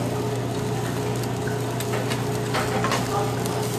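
Beef grilling at a tabletop restaurant grill: a steady low hum under a faint sizzle, with scattered light ticks and one sharper click about three seconds in.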